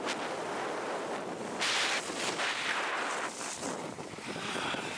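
Wind rushing over the microphone of a camera moving fast down a ski slope, mixed with the hissing scrape of snow under the rider's edges, which swells about two seconds in.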